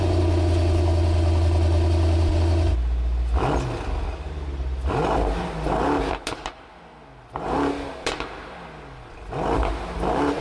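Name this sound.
car engine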